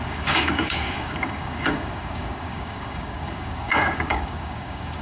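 3/4-inch drive ratchet clicking as it tightens the inner wheel-bearing adjusting nut on a truck hub spindle, drawn up as tight as it will go to seat the bearings. A few sharp, separate metallic clicks, the loudest about four seconds in.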